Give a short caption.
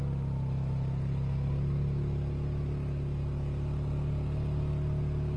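ATV engine running steadily as the quad rides along a dirt trail.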